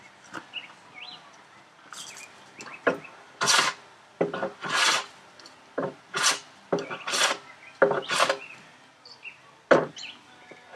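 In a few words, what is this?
hand plane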